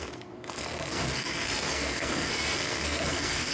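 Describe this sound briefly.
Hand-cranked circular sock machine with a 72-slot cylinder knitting rounds: the needles clatter steadily through the cams as the crank turns.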